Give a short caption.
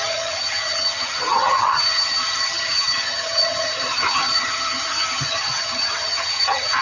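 Stick vacuum cleaner running with a steady motor whine and air hiss, with scattered knocks as it is moved about.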